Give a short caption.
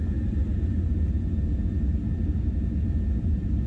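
Boeing 737-800's CFM56-7B turbofan engines heard from inside the cabin over the wing, spooling up to takeoff thrust.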